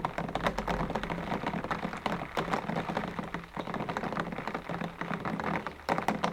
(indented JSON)
{
  "title": "Troon, Camborne, Cornwall, UK - Rain On The Window From Inside",
  "date": "2015-08-05 02:00:00",
  "description": "Recorded inside, this is the rain hitting the window. Recorded using DPA4060 microphones and a Tascam DR100.",
  "latitude": "50.20",
  "longitude": "-5.28",
  "altitude": "168",
  "timezone": "Europe/London"
}